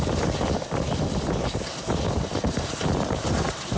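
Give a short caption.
A passenger train running at speed, heard from an open coach doorway: a steady rumble from the coaches and track under heavy wind buffeting on the microphone.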